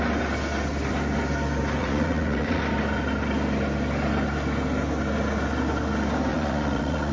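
Truck-mounted borewell drilling rig running steadily while drilling a bore, a loud, unbroken mechanical din.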